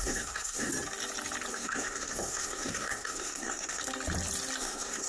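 Potato chunks frying in hot oil in a pan: a steady sizzle with scattered crackling pops. It jumps up suddenly as the pieces are dropped into the oil at the start, with a few soft plops of potatoes going in.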